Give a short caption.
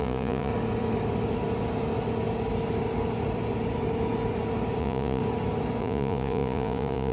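Diesel engine of heavy harvest machinery (combine harvester or tractor at work in a wheat field) running steadily with a constant droning hum.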